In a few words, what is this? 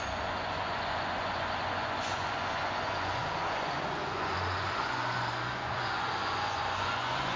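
bus engine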